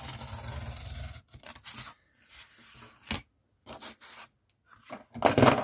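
X-Acto craft knife drawn along a steel ruler, slicing through corrugated cardboard in one steady stroke of about a second and a half. Then a few light handling sounds of cardboard, and a louder burst of handling noise near the end.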